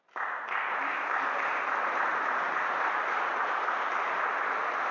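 Audience applause that breaks out suddenly about a third of a second in and then holds steady.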